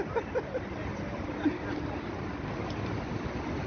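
Steady road traffic noise, an even low rumble of passing cars, with one brief sharp sound a little under two seconds in.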